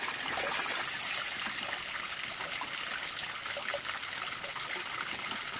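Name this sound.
running water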